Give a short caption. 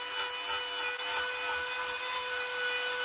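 Dremel 4200 rotary tool running at speed with a steady high whine, its sanding drum rasping against the edge of a wooden frame to bevel it.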